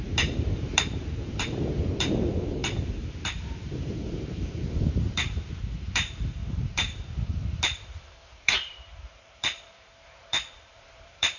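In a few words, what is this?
hammer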